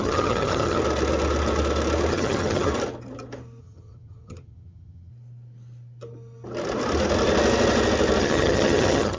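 Bernina sewing machine stitching lace down onto a padded quilted panel, running steadily in two spells of about three seconds each with a pause of a few seconds between them.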